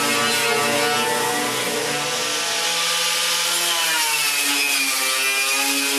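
A handheld power tool runs against the sheet metal inside a Jeep CJ-5's rear wheel well, scrubbing the panel. Its motor pitch sags and then recovers midway as it is pressed in under load.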